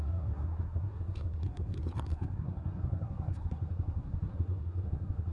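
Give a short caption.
2006 Ducati Monster 620's air-cooled L-twin engine running steadily at low speed in slow traffic.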